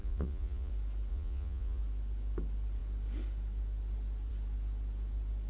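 A pen writing on an interactive display board, with a few faint soft taps over a steady low electrical hum.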